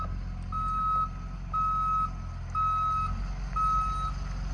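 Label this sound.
back-up alarm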